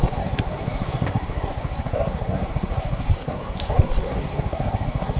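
Honda Pop 100's small single-cylinder engine idling with an even putter, with a few dull knocks from handling close by.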